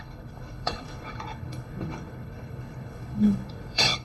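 Eating by hand from a plate of shell-on shrimp and rice: scattered light clicks and taps of fingers and food on the plate, with one sharp, louder clink near the end.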